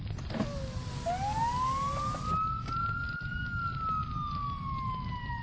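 Emergency siren wailing: one slow tone that rises for about two seconds, then falls slowly, over a steady low noise. A brief hiss sounds about half a second in.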